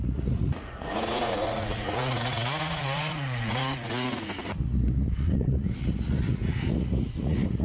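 Dirt bike engine revving hard as the bike passes close, its pitch rising and falling, then cutting off suddenly about four and a half seconds in, leaving a low rumble.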